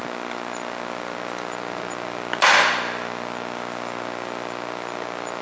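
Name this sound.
Allen wrench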